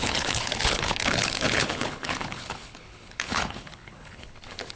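Lay's potato chip bag crinkling as it is pulled open at the top and handled. The rustling fades out about two and a half seconds in, followed by a few faint short rustles.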